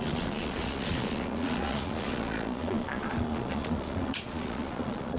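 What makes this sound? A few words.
whiteboard eraser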